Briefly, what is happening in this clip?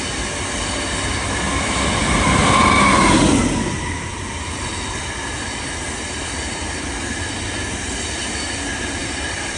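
Train passing on the line.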